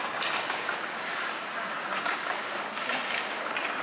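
Ice hockey play in a rink: a steady, noisy din with several sharp clacks, typical of sticks and puck striking.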